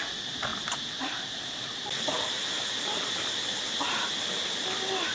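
Steady high drone of insects, with scattered light clicks and knocks. About one and a half seconds in, a louder, even hiss joins and holds.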